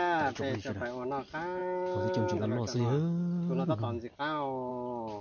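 A man talking in Hmong, stretching several vowels into long, held exclamations.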